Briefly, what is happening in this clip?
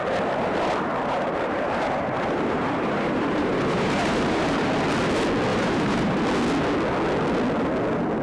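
Eurofighter Typhoon's twin Eurojet EJ200 turbofans at high power during a hard turn: a loud, steady jet noise with a crackling edge.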